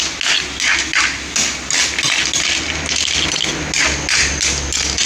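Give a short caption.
A metal spatula scraping and knocking against a metal wok as papaya chunks and snails in their shells are stirred.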